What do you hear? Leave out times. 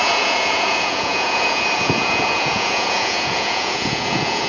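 BAe 146-200's four Lycoming ALF 502 turbofans running at low power with a high whine.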